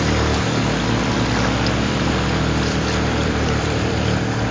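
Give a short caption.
Outboard motor on a small open boat running steadily at speed as the boat passes and draws away, its drone fading gradually throughout.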